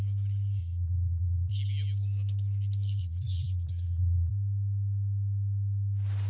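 Old videotape playing back through a TV: a loud steady low hum, with garbled, hissy fragments of a man's voice breaking through three times and faint ticks in between.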